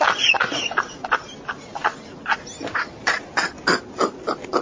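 A man's helpless laughter: a string of short breathy gasps, a few a second, louder at first and then fainter.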